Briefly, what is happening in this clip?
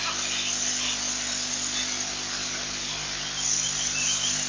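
A steady low hum with hiss throughout.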